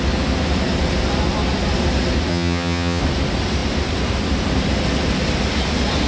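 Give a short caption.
Inside a GSRTC bus at highway speed in heavy rain: a steady loud rush of rain and tyre spray over a low engine and road rumble.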